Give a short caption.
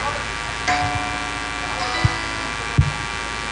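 Stage PA system humming steadily, with several dull low thumps as microphones are bumped and handled during setup.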